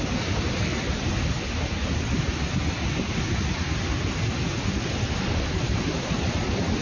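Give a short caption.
Surf breaking on a sandy beach, mixed with wind on the microphone: a steady rushing noise with a heavy low rumble underneath.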